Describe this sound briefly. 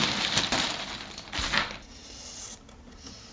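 Workbench handling noises: tape being torn and pressed on, plastic crinkling, and clicks and knocks of small parts.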